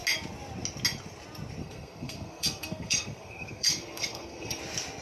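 Cutlery clinking and scraping against plates while eating: a string of scattered sharp clicks, the loudest about three and a half seconds in.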